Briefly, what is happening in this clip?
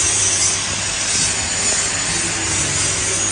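Workshop machine noise: a steady rasping hiss over a low, even hum.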